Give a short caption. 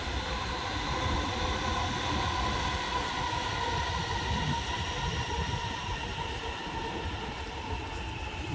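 Steady rumble of traffic on a wide city road.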